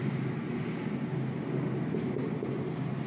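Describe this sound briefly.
Marker pen writing on a whiteboard, with a few light ticks as the tip strikes the board.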